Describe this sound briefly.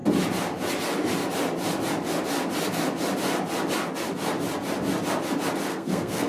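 A hand sanding block rubbing back and forth over body filler on a steel truck cab panel in quick, even strokes, block sanding to feather the filler's edges.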